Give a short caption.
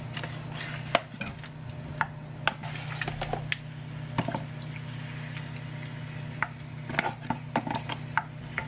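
Wooden chopsticks stirring and scraping saucy rosé tteokbokki in a frying pan on a gas stove, with many short clicks and knocks of utensils against the pan and the plastic container, over a soft sizzle and a steady low hum.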